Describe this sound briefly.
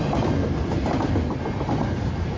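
Double-stack container freight train rolling past close by: a steady rumble of the cars with the wheels clicking over the rail joints in an even rhythm.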